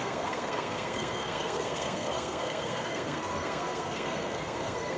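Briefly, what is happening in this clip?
Model railway trains running on an exhibition layout: a steady rolling noise from the track, under the general hubbub of a busy hall.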